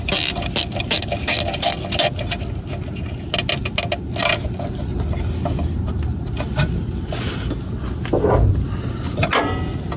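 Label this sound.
zip tie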